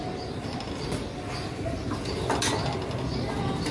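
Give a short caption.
Caged budgerigars chirping and chattering softly.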